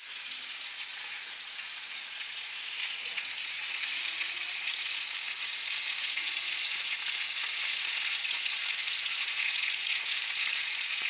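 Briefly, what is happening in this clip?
Frying in hot oil.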